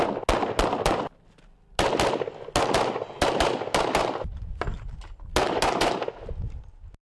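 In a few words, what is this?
handgun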